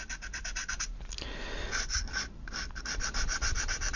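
Coarse sanding stick rubbed back and forth over a plastic model-kit part in quick, short strokes, with two brief pauses, sanding down a raised mould seam line.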